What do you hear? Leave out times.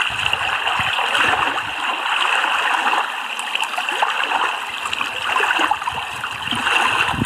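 Small waves lapping and splashing against a rocky lakeshore, a steady flickering wash of water. A few short low rumbles break in now and then.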